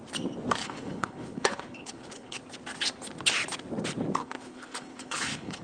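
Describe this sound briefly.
A tennis rally on a hard court: sneakers scuffing and squeaking as the player shuffles into position, with sharp racket-on-ball hits.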